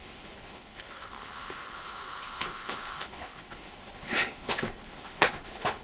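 A cat shifting about on an upholstered armchair: a short breathy rustle about four seconds in, followed by a few faint clicks, in an otherwise quiet room.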